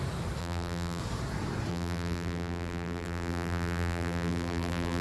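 Steady street traffic noise, vehicle engines running with a low hum, growing slightly louder near the end.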